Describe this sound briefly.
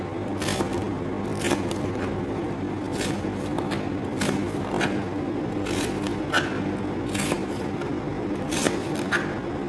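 Kitchen knife cutting watermelon rind on a plastic cutting board: irregular sharp taps as the blade goes through and hits the board, over a steady low hum.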